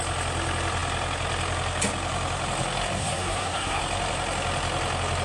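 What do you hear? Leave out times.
Belarus 510 tractor's diesel engine working hard as it pulls a heavily loaded sugarcane trolley.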